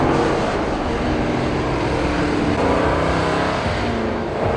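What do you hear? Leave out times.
1968 Dodge Charger's V8 engine running under light throttle as the car drives and turns, the exhaust note rising and falling with the revs.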